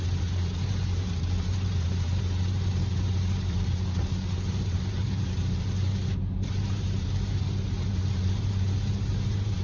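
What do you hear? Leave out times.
Cabin noise of a 2014 BMW M235i cruising at highway speed in heavy rain: a steady low drone from the engine and road, under an even hiss of rain and tyre spray off the wet pavement.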